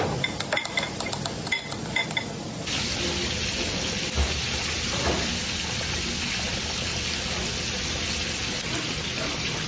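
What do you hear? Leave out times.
Breaded fish frying in a wide pan of hot oil, a steady sizzle.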